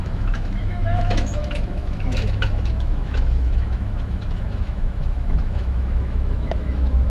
Kapetan Foufa, Ptolemaida, Greece - Parking spot
Αποκεντρωμένη Διοίκηση Ηπείρου - Δυτικής Μακεδονίας, Ελλάς, March 2022